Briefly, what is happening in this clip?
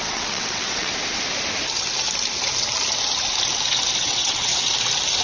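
Forest mountain stream flowing over rocks: a steady rush of water.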